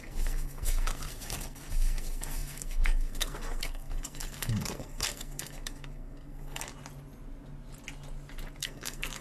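McDonald's burger wrapper paper crinkling and rustling in the hands, in scattered short crackles, with chewing between them.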